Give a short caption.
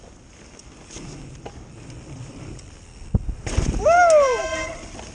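Mountain bike riding down a dirt trail, with rolling rumble and wind rush on a helmet camera's microphone. Several wordless whoops and hollers from the riders cut through it.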